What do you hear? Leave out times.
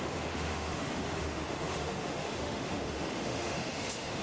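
Freight train of autorack cars passing close by at speed: a steady rumble of steel wheels on rail, with occasional clacks over rail joints and a faint high wheel squeal.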